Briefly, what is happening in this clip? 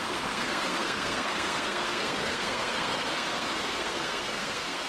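Ancaster Creek rushing and splashing over rocks below Sherman Falls, a steady noise of running water.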